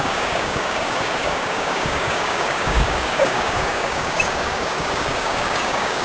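Mountain river rushing steadily over rocks, a constant white-water hiss. A couple of soft low thumps sound about two and a half seconds in.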